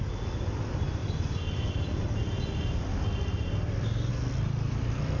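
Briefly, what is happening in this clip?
TVS Apache single-cylinder motorcycle riding through dense city traffic: a steady low engine and road rumble, with several brief high beeps from the traffic around it.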